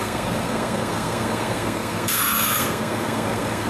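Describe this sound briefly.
Metal spatulas scraping and tapping on a frozen ice cream roll plate over a steady mechanical hum.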